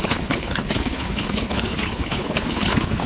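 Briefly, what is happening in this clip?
Footsteps crunching on a gravel trail at a walking pace, over a constant low rumble.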